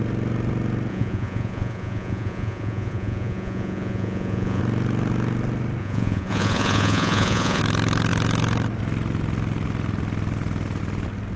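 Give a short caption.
A Harley-Davidson Street Bob 114's Milwaukee-Eight 114 V-twin running through Cobra Neighbor Hater slip-on mufflers while riding.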